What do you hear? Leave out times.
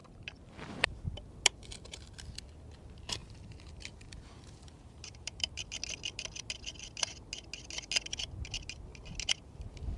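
A metal-spiked hand pick tapping, prying and scraping against oyster shells on a shell-encrusted stake: many sharp clicks and cracks, with several stretches of gritty shell scraping. Bouts of low rumble come and go in between.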